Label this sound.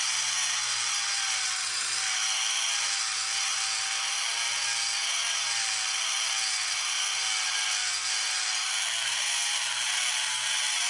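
rotary tool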